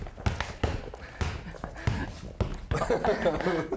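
Basketball being dribbled on a hard studio floor, a run of unevenly spaced thuds as the ball is bounced and handled.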